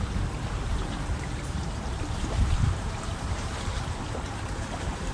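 Small waves lapping gently at the shoreline, over a low, uneven rumble of wind on the microphone. A dull bump comes about two and a half seconds in.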